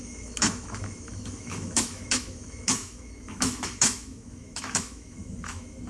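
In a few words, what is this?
clicks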